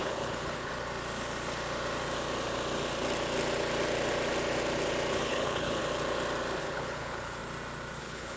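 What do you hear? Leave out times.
Gas pressure washer's small engine running steadily under the hiss of water jetting from the spinning nozzles of a 16.5-inch surface cleaner onto concrete.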